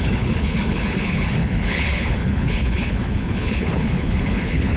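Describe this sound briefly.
A freight train of loaded container flatcars rolling past: a steady rumble of steel wheels on rail, with irregular clacks as the wheelsets cross rail joints and a faint high wheel whine at times.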